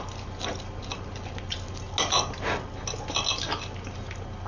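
Chopsticks clicking and scraping against plates and a metal tray while picking at food, in scattered light taps; the sharpest click comes about two seconds in, and a few more follow about a second later.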